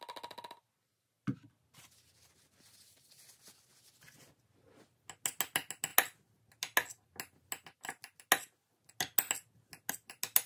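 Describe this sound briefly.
Metal spoon clinking and scraping against a ceramic bowl while mixing oil into cooked rice.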